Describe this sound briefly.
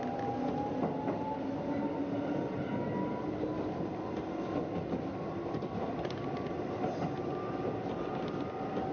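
Mizuma Railway electric train heard from inside the front car.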